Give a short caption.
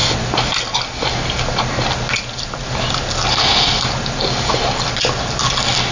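Close-up biting and chewing of crispy fried chicken wings (Popeyes ghost pepper wings), with many scattered sharp crunches of the breaded coating. A low steady hum runs underneath.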